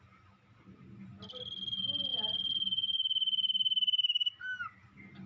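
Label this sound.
songbird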